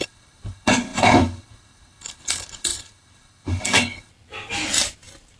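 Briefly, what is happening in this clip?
Meat cleaver knocking on a plastic cutting board while a whole raw chicken is cut apart: a few scattered sharp knocks.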